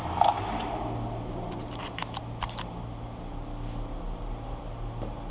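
Windshield removal wire-cut tool being worked through the urethane: a ratchet clicks a handful of times in quick succession over a steady low hum.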